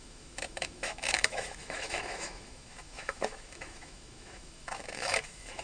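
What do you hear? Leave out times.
Small craft snips cutting paper: short, irregular snips as a small stamped shape is cut out by hand.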